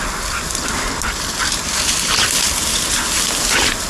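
Irregular crackling and rustling, like footsteps pushing through dry field cover, with a few louder crunches about halfway through and near the end.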